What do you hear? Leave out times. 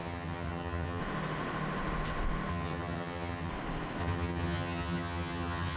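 Crawler crane's diesel engine running steadily with a low rumble as it hoists bags of scrap.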